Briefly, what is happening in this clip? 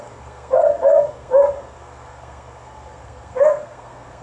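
A dog barking repeatedly, in short runs of two or three sharp barks with brief pauses between.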